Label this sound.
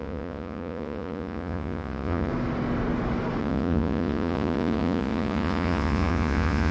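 tractor engine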